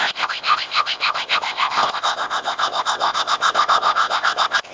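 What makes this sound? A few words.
file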